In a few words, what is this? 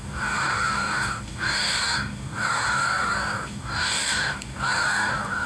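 breathing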